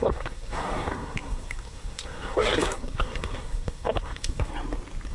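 Close-miked mouth sounds of eating soft watermelon-and-milk jelly: wet chewing and slurping with sharp lip smacks, the loudest about two and a half seconds in.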